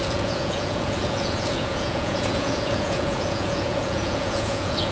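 Steady outdoor background noise with a constant hum underneath, and a few short, high, falling bird chirps.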